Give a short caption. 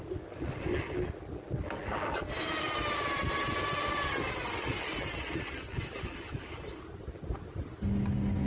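Electric drill running and boring into a small part clamped in a drill vise.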